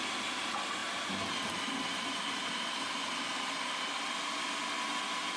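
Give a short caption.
Electric food processor running steadily with a motor whine as red peppers are pushed down its feed tube and ground.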